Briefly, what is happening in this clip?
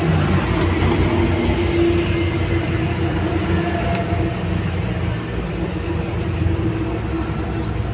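Steady low mechanical rumble with a constant hum, from running machinery.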